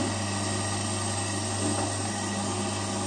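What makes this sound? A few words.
vacuum pump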